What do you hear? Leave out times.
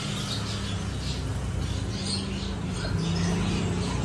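Caged black-winged mynas (jalak putih) chirping and whistling, many short calls overlapping throughout, over a low steady hum.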